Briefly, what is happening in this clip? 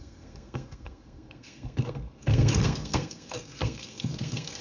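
Liquid spraying and splashing in irregular spurts as coil-cleaning chemical is sprayed onto an air conditioner's indoor unit.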